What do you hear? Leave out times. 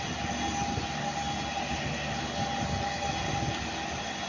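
Steady mechanical hum with a constant high whine over a low rumble, and a few light knocks; machinery running in a workshop.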